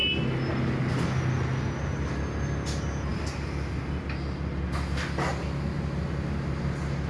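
Bus engine running steadily at low revs, heard from inside the passenger saloon, with a few faint clicks and rattles.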